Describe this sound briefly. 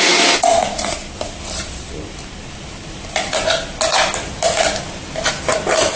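Electric mixer grinder grinding soaked urad dal into paste.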